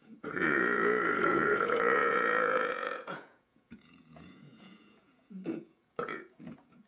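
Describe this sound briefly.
A young man belching loudly.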